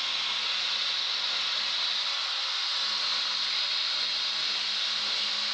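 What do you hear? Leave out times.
Electric drill spinning a conical carbide burr against the water-jacket edges of a cylinder head, a loud harsh grinding as it cuts away oxide and crack edges.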